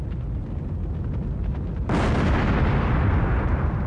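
A large fire on a ship's deck burning with a low rumble. About two seconds in there is a sudden loud burst, which carries on as a steady rush of noise.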